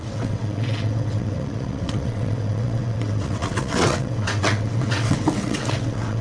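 Cardboard shipping box handled and cut open with a folding knife: scattered rustles and scrapes, a longer scraping burst about three and a half seconds in and a sharp click shortly after, over a steady low hum.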